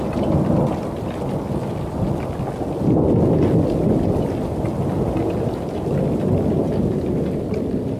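Thunder rumbling continuously over falling rain, swelling louder a little over two and a half seconds in.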